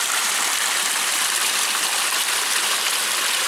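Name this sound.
stream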